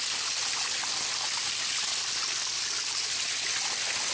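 Garden pond waterfall: water running steadily over the rocks of the falls.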